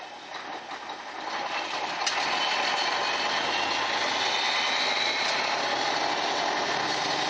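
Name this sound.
truck engine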